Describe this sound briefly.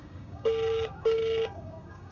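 Mobile phone ringback tone on an outgoing call, heard through the phone's speaker.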